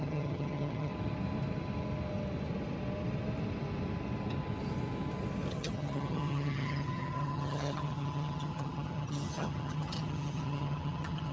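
Grain-cart tractor running steadily, heard from inside the cab, with a thin steady whine over the engine and a few sharp clicks in the second half.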